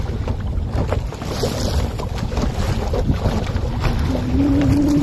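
Wind buffeting the microphone and water washing past the hull of a small sailboat under way through choppy water. A steady hum comes in about four seconds in.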